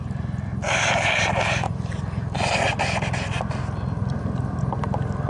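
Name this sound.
nose blowing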